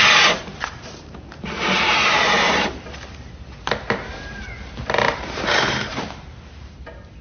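A pencil scratching across a paper map as a border line is drawn: a short loud stroke, then a longer one about one and a half seconds in, followed by a few faint scrapes of the paper.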